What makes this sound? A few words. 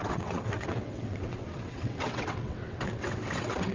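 blister packs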